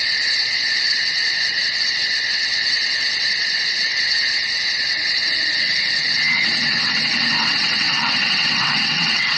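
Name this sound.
frogs and insects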